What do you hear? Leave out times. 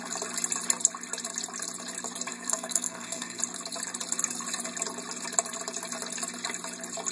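Aquarium water bubbling and churning steadily, with a fine crackle of bubbles breaking at the surface.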